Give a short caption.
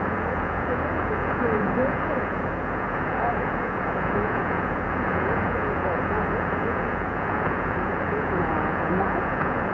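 Weak shortwave AM broadcast of Radio Congo on 6115 kHz, heard through a Kenwood TS-2000 receiver: a faint voice buried in steady static. The audio stops sharply at about 3 kHz, the receiver's AM filter.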